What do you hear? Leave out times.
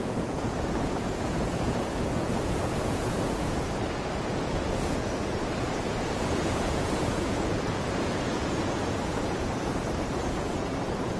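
Storm ambience.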